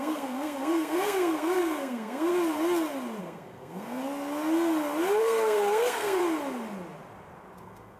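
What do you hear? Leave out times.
Motorcycle engine being revved hard in a series of rev bombs inside a road tunnel: about a dozen quick throttle blips, the revs shooting up and dropping back.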